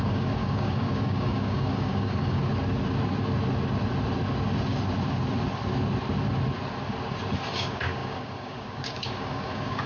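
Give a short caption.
Chicken and condensed cream of chicken soup cooking in a hot wok over a gas burner: scattered sharp pops and crackles over a steady mechanical hum.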